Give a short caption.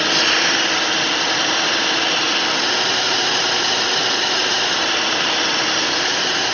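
Vacuum cleaner running at full power, pulling air through a Lego turbine engine: a loud, steady rush of air with a high whine.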